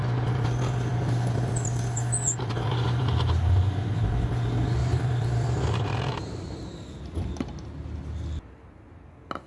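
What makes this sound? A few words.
drill press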